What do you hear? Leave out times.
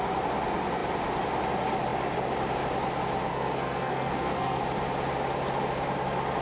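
Steady road noise inside a car's cabin at highway speed.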